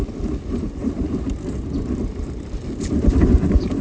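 Mountain bike rolling over a bumpy dirt trail: low rumble from the tyres and irregular knocks and rattles as the bike jolts, with a few harder jolts near the end.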